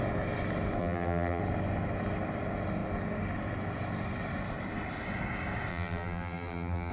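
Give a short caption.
Helicopters running on the ground with rotors turning.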